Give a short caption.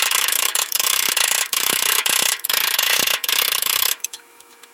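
Sheet-metal repair panel being worked in a bench vise: a stretch of rough scraping metal noise with short breaks.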